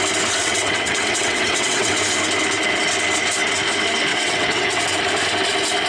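Belt-driven concrete mixer running steadily, its drum turning while sand is shovelled in to make mortar.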